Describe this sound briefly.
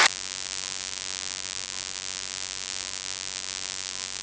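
Applause that cuts off abruptly a moment in, leaving a steady faint hiss with a low hum from the sound feed.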